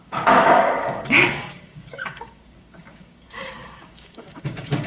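Guinea pig squeaking while it begs for food, reared up against the wire cage bars, with light clicks from the bars near the end.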